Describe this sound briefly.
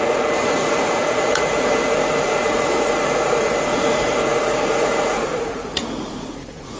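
A small electric motor or fan running steadily with a faint whine.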